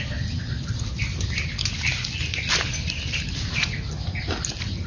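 Soft clicks and rustles of hands tearing lettuce leaves and picking food from a plate, over a low outdoor rumble with faint bird chirps. One sharper click near the end.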